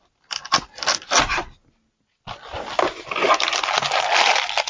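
A cardboard trading-card box being opened and its foil-wrapped card packs handled: a few short scrapes, a brief pause, then steady crinkling and tearing of wrapper and cardboard with a sharp click about three seconds in.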